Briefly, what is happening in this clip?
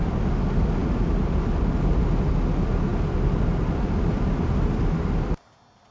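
Steady road and engine noise of a moving car, heard from inside the cabin.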